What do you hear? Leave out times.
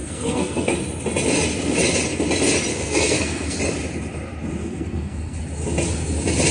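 Freight cars of a passing freight train rolling by, their wheels clicking over the rail joints over a steady heavy rumble.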